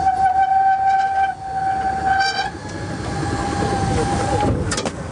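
Electric motor of a powered transfer seat base whining steadily as the driver's seat swivels and slides forward into the driving position. The whine breaks briefly twice and cuts off about four and a half seconds in, followed by a couple of clicks as the seat stops.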